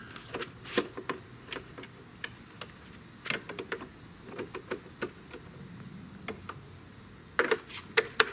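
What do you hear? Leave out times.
Irregular light clicks and knocks from a 7mm nut driver backing screws out of the plastic housing of a Ford Super Duty power-telescoping towing mirror, the housing rattling as it is handled.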